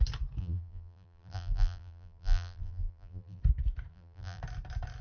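Steering servo on a 1/18 mini crawler sweeping the front wheels back and forth, with repeated sharp clicks and clatters of the servo horn and steering links, and a steady whine from about four seconds in. It is running off the stock ESC, below its full 8.4 V.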